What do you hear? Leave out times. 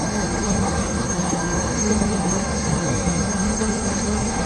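Steady drone of a Boeing 757's jet engines and air systems running while the airliner is on the ground, heard from inside the cabin, with a few steady high whines over it.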